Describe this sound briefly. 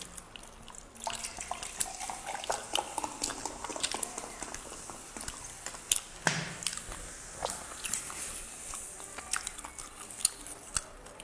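A person chewing a soft pastry filled with salted egg yolk and meat floss, close to the microphone, with many small wet mouth clicks and smacks.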